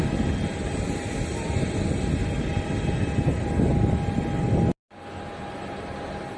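Steady jet aircraft noise on an airport apron: a constant whine over a deep rumble, with wind buffeting the microphone. The sound cuts out briefly about four and a half seconds in, then carries on quieter with the same whine.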